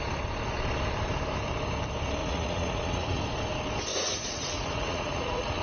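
Large diesel engine idling steadily, with a short hiss of air-brake release about three and a half seconds in.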